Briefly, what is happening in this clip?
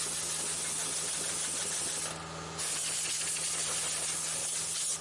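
Compressed air from an air compressor hissing in long blasts into a desktop PC case.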